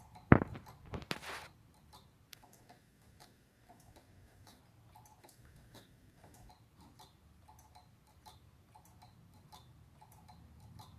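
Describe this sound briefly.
Dr Woodward's gearless pendulum clock ticking steadily, its brass mechanism giving evenly spaced faint clicks.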